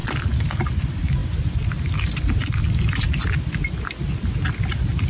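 Live eels and fish stirring in a woven bamboo basket: faint, scattered wet clicks and small slaps over a low rumble.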